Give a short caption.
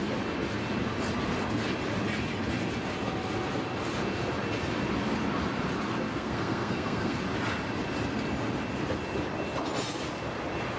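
Freight train tank cars rolling past on the rails with a dense rumble, wheels clicking over the rail joints and a faint steady high squeal.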